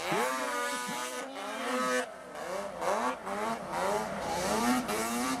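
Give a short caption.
Racing snowmobile's two-stroke engine under full load climbing deep snow, its pitch rising and falling again and again as the rider works the throttle.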